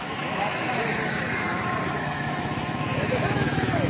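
Massey Ferguson 240 tractor's three-cylinder diesel engine idling steadily, getting louder near the end as the engine side comes close.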